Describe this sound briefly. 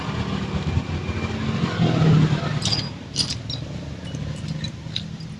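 Case bolts and tools clinking against a motorcycle engine's crankcase as the bolts are fitted by hand.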